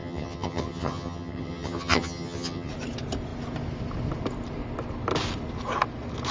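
Diesel fuel filter housing on a 2016 Toyota Hilux being unscrewed by hand: scattered short scrapes and clicks, then several longer rasping scrapes past the middle, over a steady low hum.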